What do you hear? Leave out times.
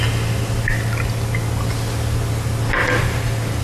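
Milk being poured into a mixing bowl, heard faintly as a few small liquid drips and glugs, with light clicks of kitchenware.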